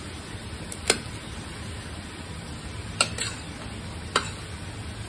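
Metal spoon and fork clinking and scraping against a ceramic plate while eating fried rice: four sharp clinks, the first about a second in and the rest in the second half. A steady background hiss runs underneath.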